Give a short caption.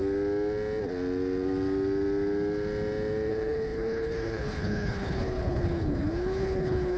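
Aprilia superbike's engine heard from on board at track speed, its pitch climbing under throttle and dropping back several times as the rider brakes and changes down.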